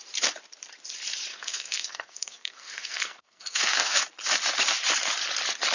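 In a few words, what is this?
sleeping bag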